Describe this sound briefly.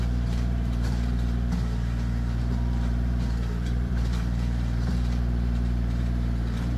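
Bobcat CT2025 compact tractor's 25 hp diesel engine running steadily as the tractor drives off.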